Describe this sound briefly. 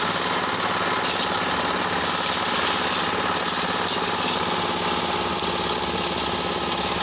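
Engine-driven concrete mixer running steadily under load, a small engine chugging as the drum turns.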